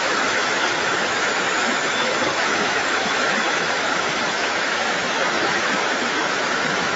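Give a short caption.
Shallow stream running over rocks, a steady rush of water, with a thin high-pitched buzz above it.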